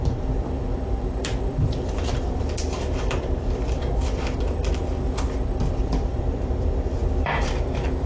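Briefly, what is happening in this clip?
Scattered sharp clicks and knocks of small hard objects being handled and set down on a desk, over a low steady hum.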